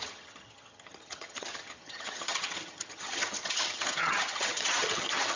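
Plastic pepperoni package crinkling as it is pulled open and handled, in short irregular crackles.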